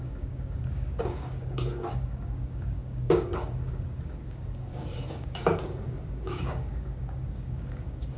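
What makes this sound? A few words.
spoon and pot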